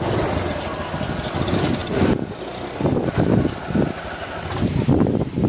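A motorcycle engine running close by: steady and loud from just after the start, then rising and falling in several bursts.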